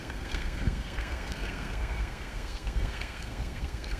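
Wind rumbling on an action camera's microphone, with water splashing and lapping around a sea kayak as it is paddled on choppy sea.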